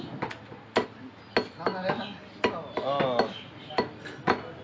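Butcher's cleaver chopping beef on a wooden log chopping block: about ten sharp chops at an uneven pace, roughly two a second.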